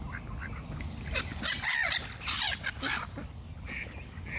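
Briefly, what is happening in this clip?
Mallard ducks quacking in short calls.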